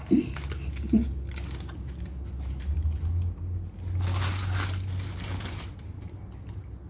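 Paper fast-food wrapper and packaging crinkling and rustling as food is handled, loudest for a couple of seconds about three and a half seconds in, over a low steady hum.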